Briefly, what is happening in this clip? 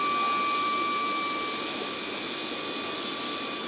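Steady rushing machine noise with a constant high-pitched whine running through it.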